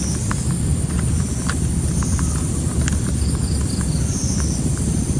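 Steady high-pitched insect drone over a low rumble, with scattered faint ticks and a few short high chirps.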